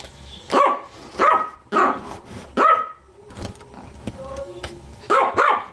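Yorkshire terrier barking: four barks in quick succession starting about half a second in, a pause, then two more close together near the end.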